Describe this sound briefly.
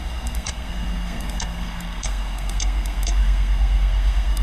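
Computer mouse clicking while a Bezier outline is traced point by point: a quick run of about seven clicks.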